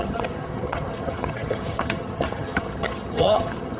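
Footsteps of boots on a paved path, sharp steps about two a second. A short call that rises and falls comes near the end.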